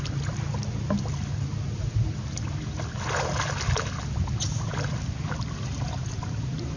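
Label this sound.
water splashing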